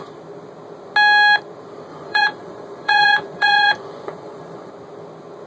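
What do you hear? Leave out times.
Transistor code practice oscillator on a breadboard, beeping through its small speaker as a push-button switch is keyed: a buzzy tone of one fixed pitch in short dots and longer dashes. It is a call sign sent in Morse code, slowly and unevenly by a beginner.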